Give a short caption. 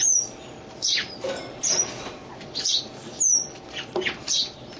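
Bird chirping.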